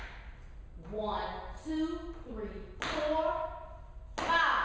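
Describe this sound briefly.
Dance sneakers stepping, stomping and scuffing on a hard floor: a few separate thumps and scrapes, with a woman's voice between them.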